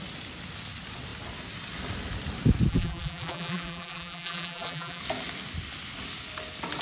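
Pork chops sizzling on a grill as dripping fat feeds a flare-up of flames, with a steady hiss and a few clicks of metal tongs against the grate. A brief low rumble comes about two and a half seconds in.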